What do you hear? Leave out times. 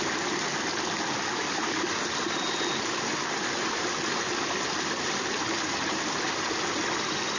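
A rocky stream running steadily, water rushing over and between stones close by.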